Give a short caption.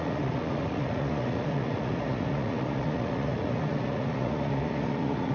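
Loud, steady machinery drone with a constant low hum that does not change.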